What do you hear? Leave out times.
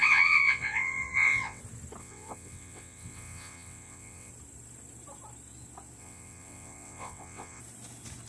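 Chickens.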